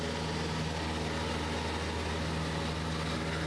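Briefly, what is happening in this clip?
A Cessna light aircraft's piston engine and propeller at takeoff power, heard from inside the cabin as a loud, steady drone.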